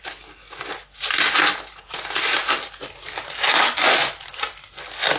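A shipping package being opened by hand: its wrapping crinkles and rustles in several bursts, loudest about three and a half seconds in.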